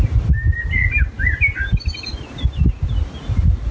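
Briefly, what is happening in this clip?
Several songbirds singing and chirping in woodland.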